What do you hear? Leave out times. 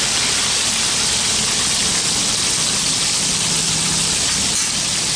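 Whole tilapia deep-frying in hot oil in a pan: a steady, dense sizzle of bubbling oil.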